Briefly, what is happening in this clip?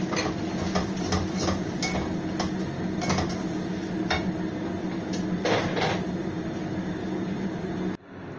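A spatula scraping and clacking against a nonstick wok during a stir-fry.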